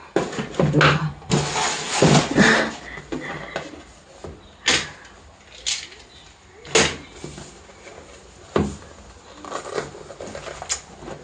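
Handling and opening a cardboard smartphone retail box: a burst of rustling and scraping a second or so in, then several separate sharp clicks and taps as the box is turned and its seal worked loose.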